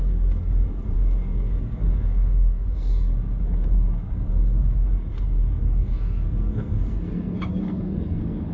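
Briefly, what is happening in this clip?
Bicycle riding over snowy, icy pavement: a steady low rumble of wind on the microphone and tyre noise.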